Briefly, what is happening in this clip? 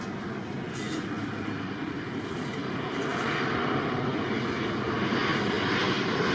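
Jet engines of a FedEx Boeing 777F (GE90 turbofans) on landing approach, passing low overhead with a falling pitch and fading as the plane moves away toward the runway.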